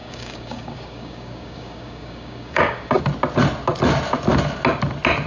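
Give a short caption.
Chef's knife slicing a peeled potato on a wooden cutting board, a sharp knock each time the blade meets the board.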